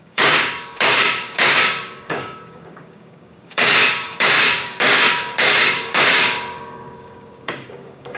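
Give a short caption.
Orange-headed mallet striking a steel tube driver to drive a bearing onto a cement mixer's spindle shaft.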